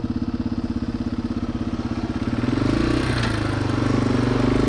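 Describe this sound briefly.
Yamaha TW200's single-cylinder four-stroke engine running as the motorcycle rides along at low speed.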